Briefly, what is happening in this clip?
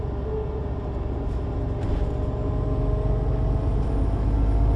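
Solaris Urbino 18 IV articulated bus's DAF diesel engine pulling away through its Voith Diwa 6 automatic gearbox.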